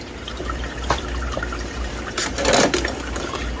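Water trickling and dripping in an AeroGarden Bounty's tank as its pump circulates the water, over a low steady hum. A brief louder rustle about two and a half seconds in.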